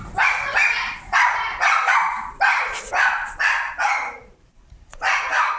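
A dog barking rapidly and repeatedly, about two barks a second, with a short pause about four and a half seconds in before it barks again.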